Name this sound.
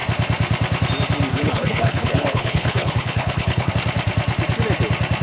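engine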